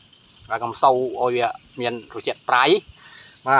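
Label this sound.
cricket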